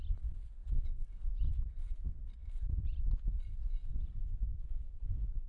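Hand digging tool scraping and knocking into dry soil around a plant's root in irregular strokes, with wind buffeting the microphone as a heavy, uneven rumble.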